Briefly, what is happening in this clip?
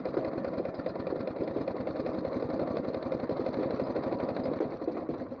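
4-inch scale McLaren steam traction engine running under way, with a fast, even mechanical beat.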